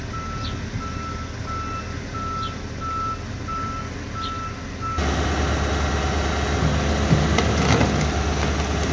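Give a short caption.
A backup alarm beeps in quick, even pulses.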